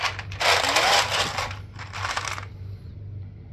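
Small plastic gaming dice clattering and rattling together in a dice case, a dense rattle lasting about two and a half seconds, loudest in the middle, followed by a couple of single clicks near the end.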